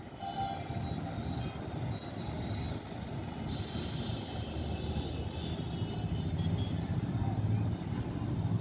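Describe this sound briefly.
Outdoor city and railway-yard din: a steady low rumble of trains and traffic.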